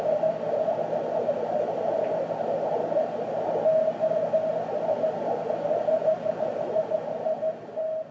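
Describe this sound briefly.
Weak Morse code (CW) tone, heard as a 432 MHz moonbounce (EME) echo through the receiver, keyed on and off in steady band hiss. The tone is the other station resending a 559 signal report.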